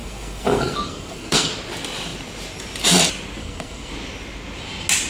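Handling noises of hands and a small tool taking out the screws of an electric scooter's side turn signal: two sharp clicks, about a second and a half and five seconds in, with a couple of duller knocks and rustles between them.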